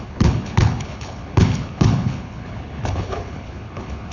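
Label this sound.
basketball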